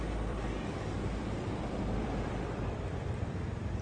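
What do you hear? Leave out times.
Diesel engine of a loaded sugarcane truck driving past close by.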